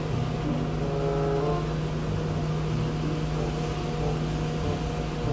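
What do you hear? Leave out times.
Street sweeper truck running as it drives slowly, a steady engine hum under an even scrubbing hiss from its rotating road brush.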